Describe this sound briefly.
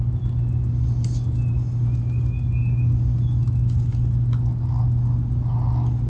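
Wild birds calling.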